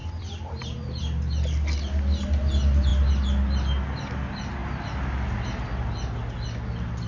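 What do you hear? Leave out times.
Birds calling: rapid, high, short chirps throughout.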